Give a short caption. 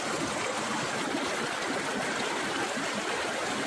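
Shallow rocky stream rushing over stones: steady water noise.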